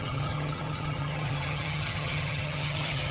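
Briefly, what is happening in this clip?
John Deere 5104 tractor's three-cylinder diesel engine running steadily as it drags its cage wheels through a flooded paddy field, puddling the mud.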